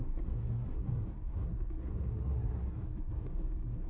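Steady low rumble of engine and road noise inside the cabin of a Daewoo Rezzo LPG minivan driving along the road.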